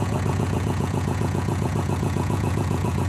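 Vintage stationary engine running steadily with a rapid, even beat.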